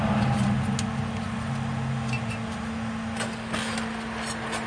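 A steady low machine hum, with a second, lower hum that fades out about halfway through, and a few faint clicks in the second half.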